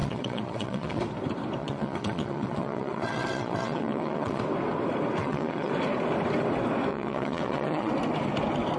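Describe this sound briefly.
Miniature railway carriages rolling along the track, heard from a seat on the moving train: a steady rumble of wheels on rails with frequent irregular clicks.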